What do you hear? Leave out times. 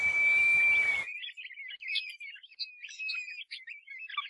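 Crested partridge (roul-roul) whistling its call.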